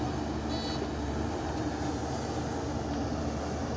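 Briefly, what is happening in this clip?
JCB 3DX backhoe loader's diesel engine running steadily under load while the backhoe digs soil.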